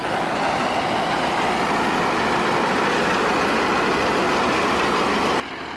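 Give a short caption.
Mahindra Arjun Novo combine harvester's diesel engine and threshing machinery running steadily under load while it cuts and threshes the crop.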